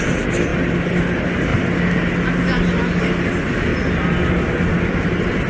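Steady rumble of a moving vehicle heard from inside, with a low, even hum running underneath.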